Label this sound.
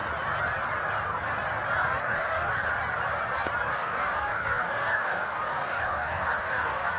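goose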